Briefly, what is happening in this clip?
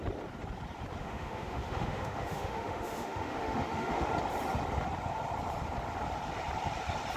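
Heritage diesel-hauled train running on the line, with steady engine and running noise and scattered clicks of wheels over rail joints.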